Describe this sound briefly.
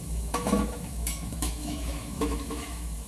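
Pakoras sizzling in hot oil in a steel kadhai as they are lifted out with a metal slotted spoon.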